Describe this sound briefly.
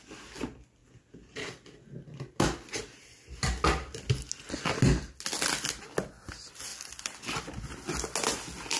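Cardboard shipping box being opened by hand: packing tape cut and torn and the flaps pulled open, with rustling and crinkling of cardboard and plastic packaging and irregular knocks and scrapes.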